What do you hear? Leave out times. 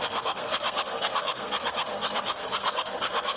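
A 4.2-litre diesel in a Ford 5000 tractor being turned over on its starter for a compression test.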